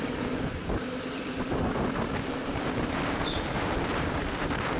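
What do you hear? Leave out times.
Electric go-kart motor whining, its pitch falling and rising with speed through the corners, with wind buffeting the helmet-mounted microphone.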